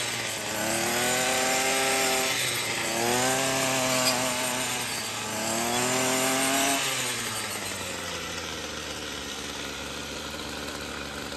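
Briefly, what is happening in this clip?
Ryobi 25cc two-stroke string trimmer revved up and let back down repeatedly as its line head cuts through grass.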